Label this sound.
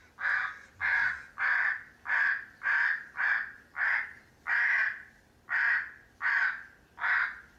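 crow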